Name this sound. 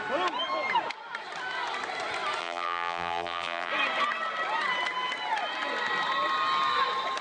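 crowd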